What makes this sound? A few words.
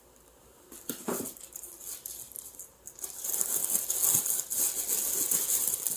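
tissue paper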